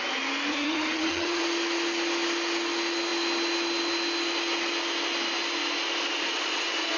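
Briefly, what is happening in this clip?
Ecovacs Deebot T9+ robot vacuum setting off to clean: a few sharp clicks as it starts.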